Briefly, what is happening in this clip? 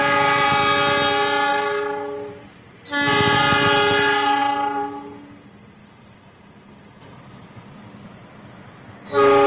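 Diesel locomotive's horn sounding four blasts as a passenger train rolls slowly into the station.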